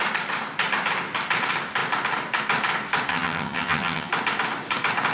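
Lion dance percussion: an even run of sharp, light strikes, about five a second, with little low end. Shortly before the end a fuller, deeper drum sound comes in.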